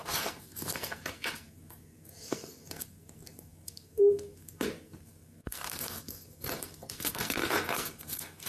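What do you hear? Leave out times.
A parcel's packaging being torn open and crinkled by hand.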